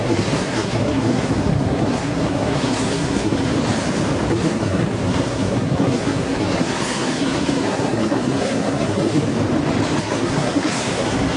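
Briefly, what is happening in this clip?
BNSF double-stack container train passing close by: steel wheels running on the rails in a steady loud rumble, with repeated clicks as the wheels cross rail joints.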